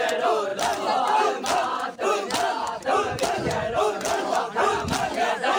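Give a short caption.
A large crowd of male Shia mourners calling out together during matam, with many sharp slaps of hands striking chests throughout.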